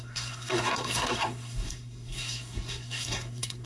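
Light rustling and small clicks of plastic parts and a flat ribbon cable being handled on an Epson WorkForce WF-2650 printhead, with a steady low hum underneath.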